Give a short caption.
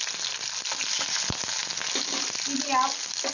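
Diced capsicum and green peas sizzling in hot oil in a steel kadai: a steady hiss full of fine crackles.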